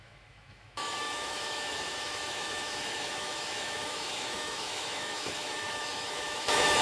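Electric hand mixer switched on about half a second in and running steadily with a whine, beating creamed butter and sugar as egg white is added; it gets louder near the end.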